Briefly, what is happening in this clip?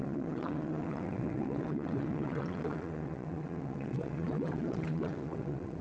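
Underwater bubbling and gurgling over a steady low rumble, with irregular louder surges of bubbles from the divers' scuba regulators.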